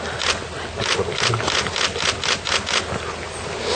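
Lions feeding on a warthog carcass, crunching and tearing at bone and flesh in a quick, irregular series of sharp crunches, with a brief soft rush of noise near the end.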